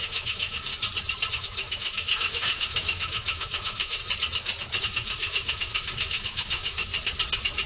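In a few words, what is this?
paint mixer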